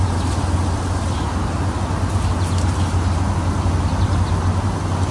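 Loud, steady low rumble.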